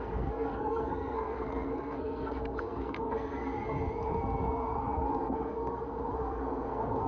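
Battery-powered ride-on toy motorcycle running across a concrete sidewalk: a steady whine from its small electric motor and gearbox, over wheel rumble. A single sharp click comes about two-thirds of the way in.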